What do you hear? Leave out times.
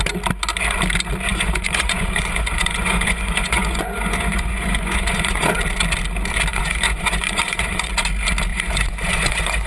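Downhill mountain bike riding fast over a dirt trail, heard from close by the front wheel.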